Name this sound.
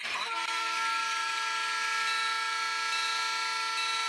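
model train sound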